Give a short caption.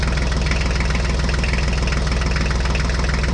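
Tractor engine running steadily.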